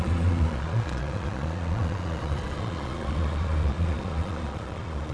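A small motor running with a steady low hum.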